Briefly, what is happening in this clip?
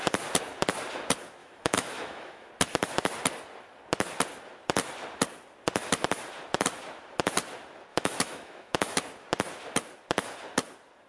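A 49-shot, 20 mm Hyperglow consumer firework cake firing shot after shot.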